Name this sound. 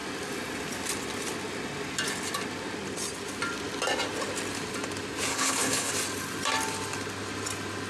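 air fryer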